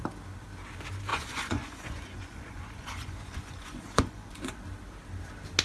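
Handling sounds on a tabletop: a few sharp clicks and brief rustles as a metal nail-stamping plate and tools are moved and set down. The loudest click comes about four seconds in, with another near the end.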